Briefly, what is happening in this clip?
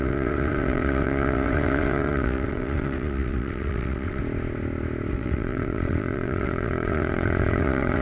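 Stomp pit bike's new 125cc Lifan single-cylinder four-stroke engine, being run in, running steadily while riding.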